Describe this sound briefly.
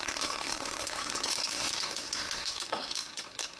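Small full-range speaker driver, overdriven by an amplifier, crackling and popping with distortion.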